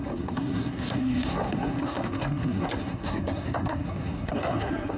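Pages and a paper insert being handled and fitted onto the metal rings of a Louis Vuitton ring-binder agenda: soft rustling with many small, irregular clicks and ticks, several a second, over a faint low hum.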